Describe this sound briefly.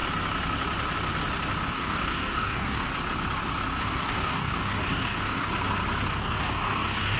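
Ashok Leyland diesel engine of a Preet 987 combine harvester running steadily, with no change in speed.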